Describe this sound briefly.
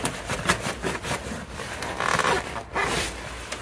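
Irregular cloth rustling and light scraping, with scattered small clicks: a rag being wiped inside an engine's oil filler neck, with a jacket sleeve brushing close by.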